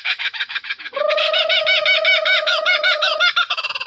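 Laughing kookaburra giving its laughing call: a long run of rapid, repeated notes, loudest in the middle and easing into a fainter, quicker chatter near the end.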